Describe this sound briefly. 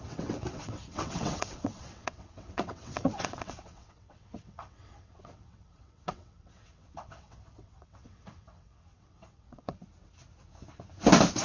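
A dog and a rooster scuffling: repeated short bursts of scrabbling and flapping noise.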